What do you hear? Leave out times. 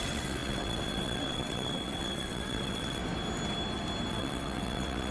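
Twin-section 2M62U diesel locomotive with its two-stroke 14D40 diesel engines running as it rolls slowly past, with a steady low rumble and a continuous high wheel squeal.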